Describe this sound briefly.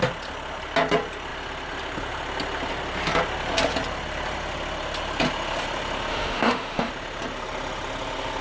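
Sewer vacuum truck's engine idling steadily.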